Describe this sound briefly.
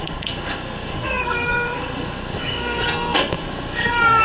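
British Shorthair kitten meowing several times in short calls.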